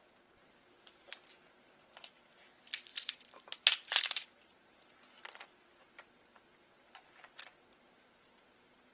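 Crab-leg shells being cracked and snapped apart by hand: scattered sharp cracks and crunches, with a cluster of the loudest ones about three to four seconds in.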